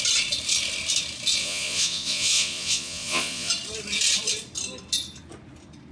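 Metal chain of a hand chain hoist rattling and clinking in repeated short bursts as the locomotive's air pump is lowered onto a trolley; the rattling stops near the end.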